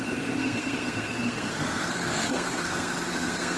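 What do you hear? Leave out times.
Countertop blender running, puréeing grated potato, onion and eggs into a thick batter while a tamper is worked down into the jar.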